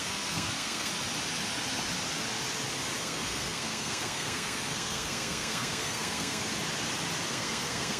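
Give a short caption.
Tall waterfall pouring down a rock face into a pool: a steady, even rush of falling water.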